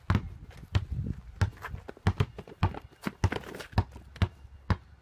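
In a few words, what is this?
basketball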